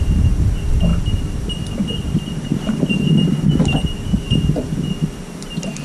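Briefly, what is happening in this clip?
Spinning reel being wound while playing a hooked fish from a small boat: uneven low rumbling and knocking from the reel and rod handling, swelling a few times.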